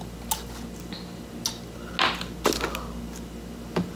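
Scattered light clicks and taps of hands handling food at a table: lettuce and the bun being put onto a chicken sandwich. About five short clicks, the sharpest about two seconds in.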